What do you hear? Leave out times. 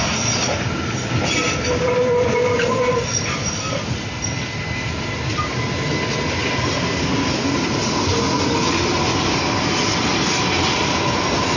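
Light-rail Stadtbahn train running past close by on curved track: a steady rumble of wheels on rail.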